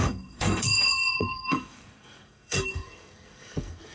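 Pieces of improvised metal junk percussion being struck: two sharp hits in the first second, the second leaving a bell-like ring that lasts about a second, then a few lighter taps and another sharp ringing hit near three seconds in. A duller knock follows near the end.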